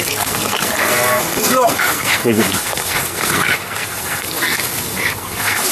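Sheep bleating several times in short calls, with a dog close by.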